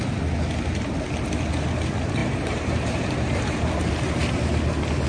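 Steady low hum of a boat engine under a continuous wash of water and wind noise.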